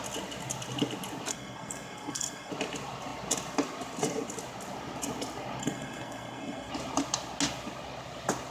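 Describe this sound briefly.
Light, irregular clicks and taps from a precision screwdriver backing out the tiny Phillips screws of an LG Ultimate 2 phone's back frame.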